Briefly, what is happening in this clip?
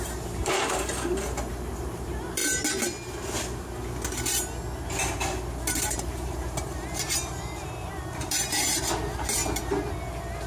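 Lids of stainless steel snack canisters being lifted and set back, metal clinking and clanking again and again.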